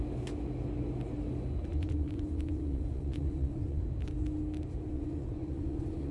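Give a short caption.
Ankeng light rail car running along the track, heard from inside the car: a low rumble from the wheels on the rails, a steady hum held at one pitch, and a few scattered sharp clicks.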